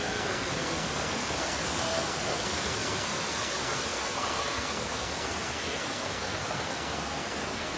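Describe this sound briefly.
A steady rushing of water, with faint distant voices beneath it.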